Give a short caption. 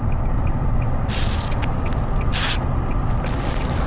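Steady low road and engine rumble inside a Nissan sedan's cabin at highway speed.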